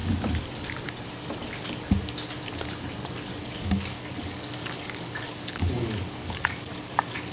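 A husky gnawing on a chew stick: scattered soft clicks and knocks of teeth on the chew, with sharper clicks about four seconds in and again near the end.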